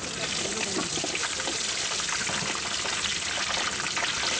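Peanuts frying in hot oil in a large aluminium kadhai: a steady sizzle full of fine crackling.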